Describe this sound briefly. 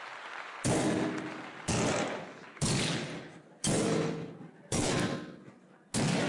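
Applause dying away.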